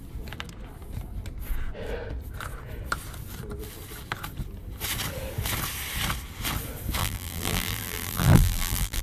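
Spiral reamer of a tyre plug kit scraping and twisting in a nail hole in a car tyre's tread, then, about four and a half seconds in, a loud steady hiss of air escaping from the tyre through the reamed hole.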